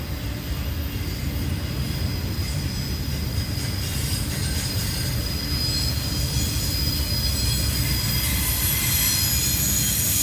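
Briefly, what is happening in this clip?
Double-stack intermodal freight train's well cars rolling past: a steady rumble of wheels on rail.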